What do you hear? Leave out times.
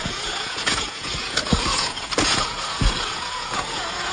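Axial Capra 1.9 RC trail buggy crawling over rocks: faint scattered knocks and scrapes as its tyres and chassis meet stone.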